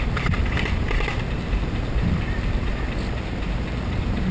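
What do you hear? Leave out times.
Handling noise from a player moving with a head-mounted camera: two soft thumps.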